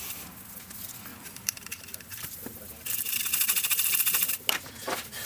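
Stiff bristle brush scrubbing the surface of a dryer control circuit board in rapid back-and-forth strokes, a dry scratching that quickens and gets louder about halfway through. It is clearing varnish from around the relay's solder pads.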